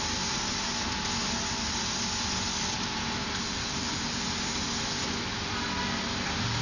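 Machinery running: a steady mechanical noise with a constant hum, with a stronger low hum coming in briefly near the end.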